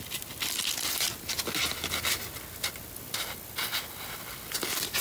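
Soft rustling and light clicks of a paper photo card being slid into a clear plastic tag holder, with a few sharper taps about half a second in.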